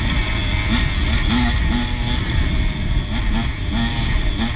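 Dirt bike engine running under way, its note coming and going in short pitched stretches, under heavy wind rumble on the microphone.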